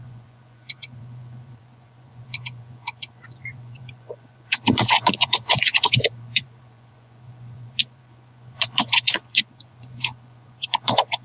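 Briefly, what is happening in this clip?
Computer keyboard typing in short bursts with pauses between, and a few single clicks, over a faint steady low hum.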